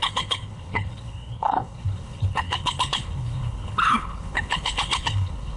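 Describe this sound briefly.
Common moorhen calling.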